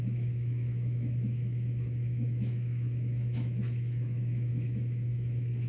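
A steady low hum, with a few faint ticks over it.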